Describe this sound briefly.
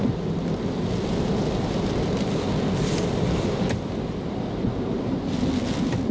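Typhoon wind and heavy rain, with gusts buffeting the microphone.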